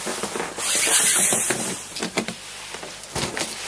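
A large cardboard shipping box being handled onto a desk: irregular rustling and scraping, a brief louder scuff about a second in, and a few light knocks near the end.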